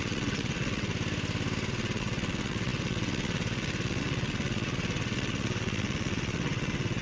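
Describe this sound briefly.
Walk-behind tractor's engine running steadily under load while it drives rotary tiller blades through garden soil between rows.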